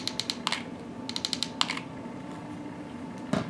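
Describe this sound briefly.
Hot glue gun trigger clicking as it is squeezed.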